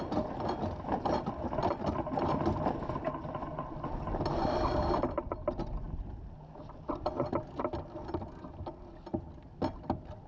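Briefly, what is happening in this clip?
Sailboat under way, water rushing along the hull.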